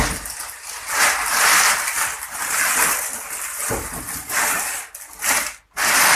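Crinkling and rustling of the clear plastic bag being pulled off a new flat-screen TV, in loud irregular bursts, with a few dull thumps as the set is handled on its cardboard box.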